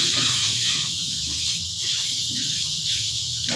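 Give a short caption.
Mash daal frying in oil in a steel pan, a steady sizzling hiss, while a wooden spoon stirs it.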